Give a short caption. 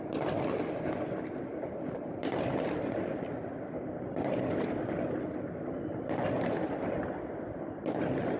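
Fireworks bursting between high-rise apartment blocks.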